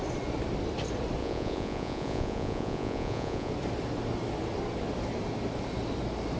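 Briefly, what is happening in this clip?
Steady hum and low rumble of an electric commuter train standing at an underground station platform with its doors open, mixed with the station's own background noise.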